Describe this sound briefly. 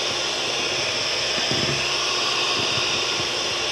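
Electric hand mixer running steadily on its first (lowest) speed, a continuous motor whine as its beaters whip cream to stiff peaks in a steel bowl.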